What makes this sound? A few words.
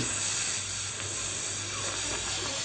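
exhalation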